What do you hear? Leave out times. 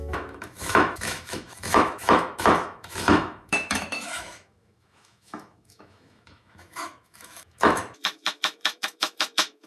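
Black cleaver-style kitchen knife chopping on a wooden cutting board: runs of sharp, quick knife strikes as garlic cloves are sliced thin.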